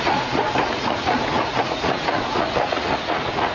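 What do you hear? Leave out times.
Western Maryland Scenic Railroad No. 1309, a Baldwin 2-6-6-2 Mallet steam locomotive, working hard with a dense run of exhaust beats and the rumble of its train.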